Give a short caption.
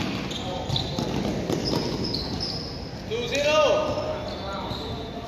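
Basketball being dribbled and bounced on an indoor court, with many short, high sneaker squeaks on the floor and players' shouts and calls.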